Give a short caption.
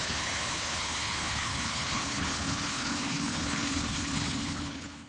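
Inari rice combine harvester running steadily, its engine and machinery working.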